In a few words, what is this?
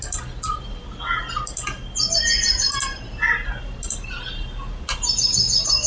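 computer mouse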